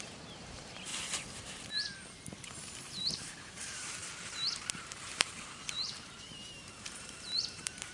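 A wood campfire crackling with scattered pops, one louder pop near the middle, and a short rustle about a second in. A bird repeats a short rising chirp about every second and a half.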